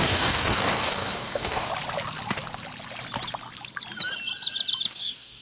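A sudden loud rush and splash of water that fades over a second or so into a softer trickling hiss. About three and a half seconds in comes a quick run of high chirps, and the sound cuts off abruptly near the end.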